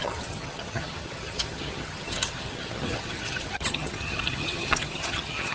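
A person eating rice and curry by hand from a steel plate: soft chewing and the wet squish of fingers mixing the food, with scattered light clicks.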